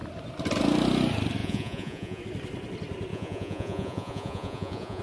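A small engine comes on suddenly under half a second in, loudest for about a second, then eases to a steady run.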